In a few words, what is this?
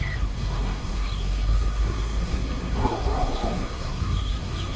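rooster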